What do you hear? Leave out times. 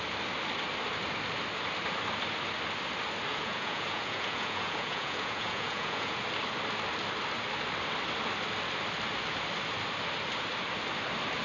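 Heavy rain falling steadily.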